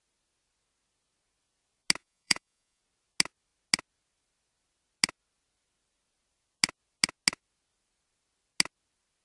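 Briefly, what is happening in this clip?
Computer mouse button clicks.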